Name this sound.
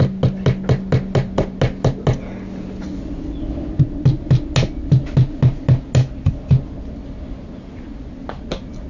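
tapping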